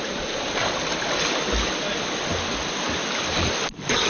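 Water splashing and churning close by as a swimmer swims front crawl through a river pool, with a sharp click a little before the end.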